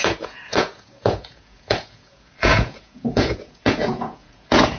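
Knife cutting through a baked potato-crust pizza in a pan, the blade knocking against the bottom of the pan in about a dozen irregular sharp taps, the loudest near the end.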